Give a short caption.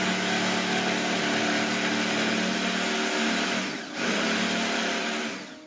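Corded electric jigsaw running and cutting through a wood slab held in a bench vise.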